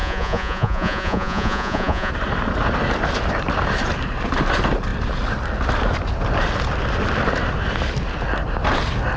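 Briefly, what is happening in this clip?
Wind buffeting a GoPro's microphone during a fast mountain-bike downhill run, a heavy steady rumble. Over it the bike rattles and knocks again and again as it runs over rough, wet trail.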